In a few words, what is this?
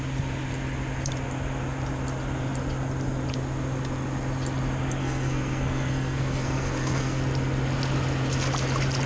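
motorboat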